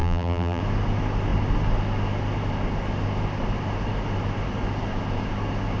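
Steady low rumble of engine and road noise inside a moving minivan's cabin at about 37 mph, with a brief knock near the start.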